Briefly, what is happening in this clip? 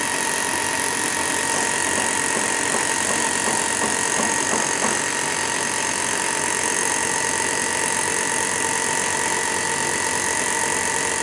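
Compressed-air cup spray gun hissing steadily as it sprays clear lacquer, with a steady machine whine underneath.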